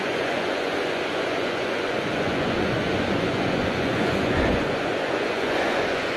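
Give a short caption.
Steady, even rush of fast-flowing creek water in the canyon below.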